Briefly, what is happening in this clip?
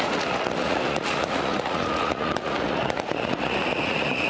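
Many fireworks and firecrackers go off all around in a dense, continuous crackle of bangs.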